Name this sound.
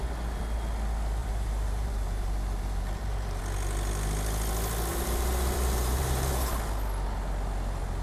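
car engine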